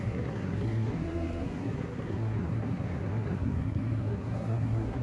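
Steady low mechanical drone that holds an even level throughout.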